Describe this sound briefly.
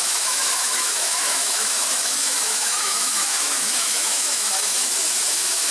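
Steady rushing hiss of running water, with faint voices murmuring underneath.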